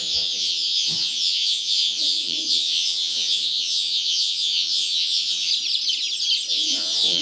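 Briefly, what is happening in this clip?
A brooder full of baby chicks peeping constantly, many high cheeps overlapping into one dense chorus, with a few soft thumps now and then.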